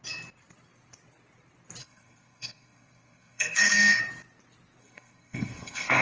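Metal fork scraping and tapping in a cast-iron skillet while spreading crumb topping over apples: a few light clicks, then two loud clinks about three and a half and five and a half seconds in, each ringing briefly.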